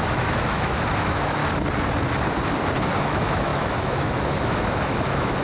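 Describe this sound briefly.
Wind rushing over the motorcycle's microphone at road speed, loud and steady, over the drone of a BMW K1300S inline-four engine cruising, its pitch drifting gently up and down with the throttle.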